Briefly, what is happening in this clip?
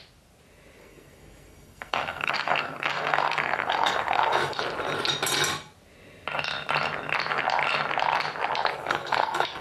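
Wooden balls rolling and clattering along a wooden block marble run, knocking into one another as they pile up in a spiral tray.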